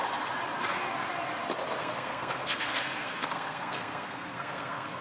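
Steady noise of an indoor tennis hall under an air-supported dome, with several sharp knocks of tennis balls in the first half.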